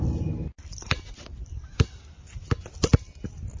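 A basketball bouncing on an outdoor court after a missed shot: a handful of separate thuds, spaced unevenly and coming closer together near the end. It follows a short low rumble that cuts off abruptly in the first second.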